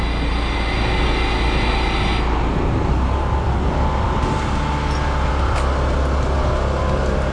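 Pressure washer's engine running steadily while sodium hypochlorite is being applied to a house. A higher hiss over the engine stops about two and a half seconds in, and the engine note shifts at the same moment.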